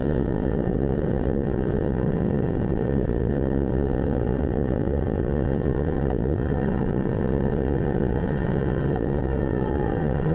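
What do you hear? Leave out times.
Wind rushing over a GoPro's microphone on a moving Yamaha MT-10 motorcycle, with the bike's inline-four engine running underneath.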